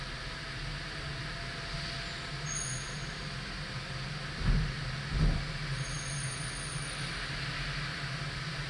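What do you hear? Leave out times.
Steady road and engine noise of a car driving on city streets.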